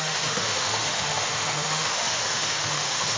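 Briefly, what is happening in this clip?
OO gauge model Class 37 (Class 97/3) locomotives running on the layout: a steady motor hum under a wide rumble and hiss of wheels on the track.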